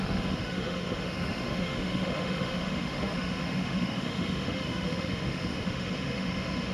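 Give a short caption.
Delta WASP 3MT delta 3D printer with a pellet extruder running.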